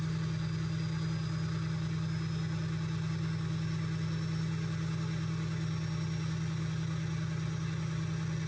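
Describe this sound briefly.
2005 LLY Duramax 6.6-litre V8 turbodiesel running at high idle after a cold start, heard at its exhaust stack. The engine note is loud and steady.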